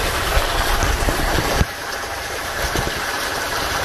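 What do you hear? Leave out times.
Spring water pouring steadily from a pipe spout and splashing into a shallow rocky pool.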